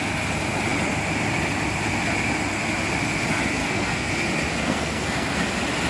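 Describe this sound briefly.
Corn combine harvester running steadily under load, its engine and header machinery working as it cuts through standing dry corn stalks.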